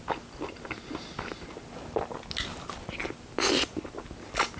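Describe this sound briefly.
Close-miked eating of tempura-battered fried chicken wings: crisp crunching bites and wet chewing, with sharp crackles of the batter coming at irregular moments.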